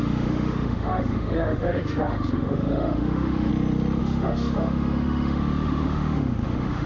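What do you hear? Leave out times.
A 2008 Honda CRF450R dirt bike's single-cylinder four-stroke engine running under load on a snowy trail, its note rising and falling with the throttle.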